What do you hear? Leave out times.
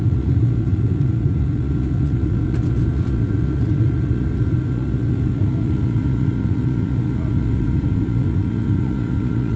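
Boeing 757-300's Rolls-Royce RB211 turbofan engines at takeoff thrust, heard from inside the cabin.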